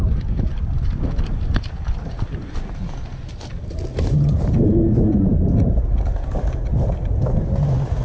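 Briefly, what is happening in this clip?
Footsteps of someone running over grass and dirt, with many irregular clicks and thuds from jostled gear and a heavy rumble of movement on the body-worn camera's microphone.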